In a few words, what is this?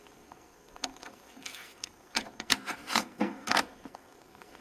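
cassette deck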